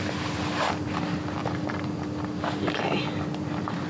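Handling of glossy red Pleaser knee-high platform boots as they are adjusted on the feet: brief rustling swishes, the loudest about a second in, with small clicks, over a faint steady hum.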